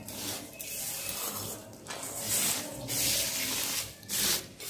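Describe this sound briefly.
A hand sweeping a coarse, dry powder of ground atap rice and khoi across a plastic sheet and into a steel bowl: a run of irregular gritty swishes and scrapes.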